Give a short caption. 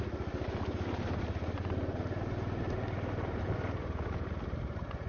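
Small motorcycle engine running steadily as the bike rides over a rough, muddy dirt track, with wind buffeting the microphone.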